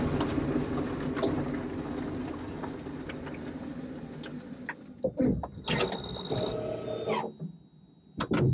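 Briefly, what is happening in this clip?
Hyundai IONIQ Electric recorded from a mic in its engine bay.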